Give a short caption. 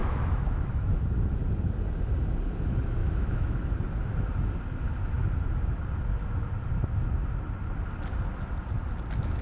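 Wind buffeting a hood-mounted camera's microphone on a moving Jeep, over steady engine and tyre noise.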